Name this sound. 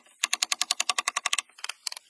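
hammering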